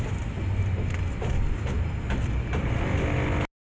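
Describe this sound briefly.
A steady low outdoor rumble picked up by a wildlife camera's microphone.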